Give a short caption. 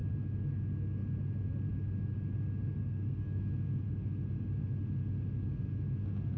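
Steady drone of an airliner in flight: a strong low hum with a thin high whine held steady over it, unchanging throughout.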